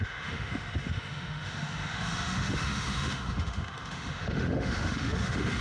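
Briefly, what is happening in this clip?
A paramotor's engine and propeller run at low power under gusty wind buffeting the microphone.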